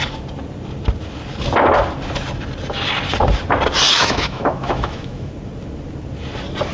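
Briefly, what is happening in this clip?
Pages of a hardcover book being turned by hand: a series of short paper rustles and swishes.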